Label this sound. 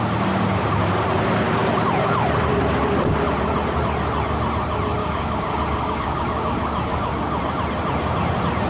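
siren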